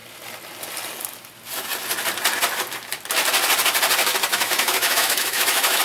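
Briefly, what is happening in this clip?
Plastic pasta-mix packet crinkling and rustling as it is handled, shaken and opened.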